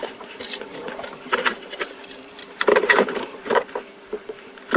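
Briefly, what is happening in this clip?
Disassembled electric hand planer being handled: its plastic housing and small metal parts give scattered clicks, taps, scrapes and light rattles.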